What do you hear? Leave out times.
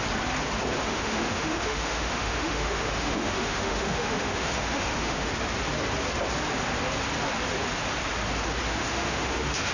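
Steady rain falling, an even hiss.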